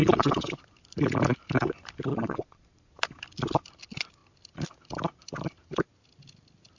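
Handling noise from a 3D-printed plastic switch plate, a toggle switch and its wires being fitted together by hand: a few short scraping rustles in the first couple of seconds, then a string of small plastic clicks and taps.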